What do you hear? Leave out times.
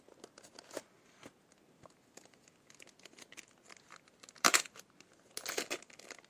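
Protective packaging wrap crinkling and tearing as it is pulled off. Faint handling ticks come first.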